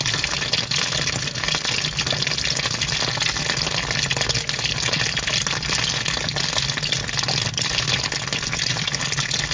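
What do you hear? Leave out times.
Steady rush of water churning inside a washing machine drum, unbroken, with a low hum underneath.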